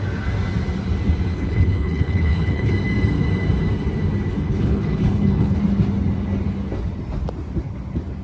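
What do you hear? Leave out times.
Southern electric multiple-unit train running past the platform: a steady low rumble of wheels on rail with a thin, steady electric whine from the traction equipment.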